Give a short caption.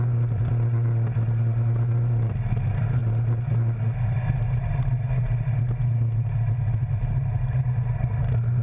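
Arctic Cat Wildcat Sport side-by-side's twin-cylinder engine running steadily under way on a dirt trail, heard from inside the cab.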